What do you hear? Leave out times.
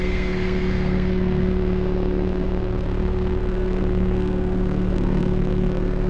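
A steady drone with a low held tone and a higher overtone.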